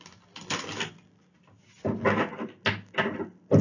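Tarot cards being shuffled by hand: quick papery clicks and slides, a short pause about one and a half seconds in, then a denser run of shuffling.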